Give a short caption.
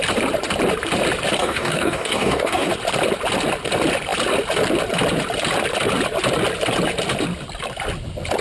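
Water splashing and sloshing in a plastic kiddie pool as a border collie paws and plays in it.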